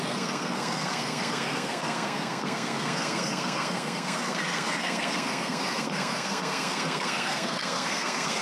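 Electric RC buggies racing on an Astroturf track: a steady hum of motors and tyres, with three sharp knocks spread through it.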